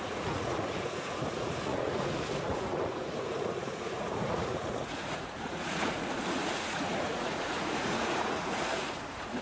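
Choppy flood-high lake waves slapping and splashing against and over a low concrete retaining wall, with wind buffeting the microphone. The splashing surges loudest in the second half.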